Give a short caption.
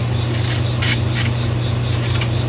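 A small knife slicing lengthwise strips off a hand-held eggplant: a few faint, irregular cutting clicks and scrapes over a steady low hum.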